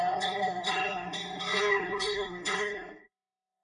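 Church bells ringing: a low bell hums steadily beneath a run of higher bell strikes, about two a second, and the peal cuts off abruptly about three seconds in.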